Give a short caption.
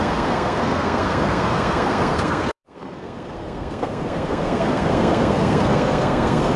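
Steady rushing noise with a few faint clicks.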